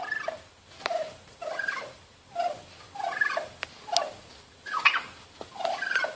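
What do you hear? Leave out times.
Male turkey (tom) calling over and over at its own reflection.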